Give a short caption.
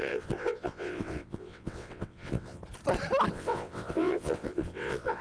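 Young men laughing and calling out excitedly.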